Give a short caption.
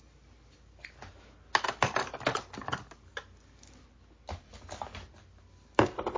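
Clicks and clatter of makeup tools being handled and put down.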